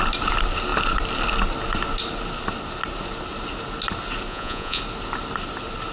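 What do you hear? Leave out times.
Wheelchair rolling along a concrete station platform, its frame and casters rattling with irregular sharp clicks and clinks, over a steady high hum.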